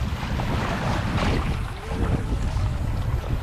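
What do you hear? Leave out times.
Wind buffeting the microphone in an uneven rumble, over the wash of small lake waves lapping against the shore.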